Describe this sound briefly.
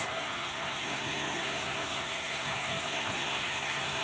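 Sawmill band saw headrig running steadily, its blade sawing dry bengkirai (yellow balau) timber into beams. The whine and rasp change in tone a few times.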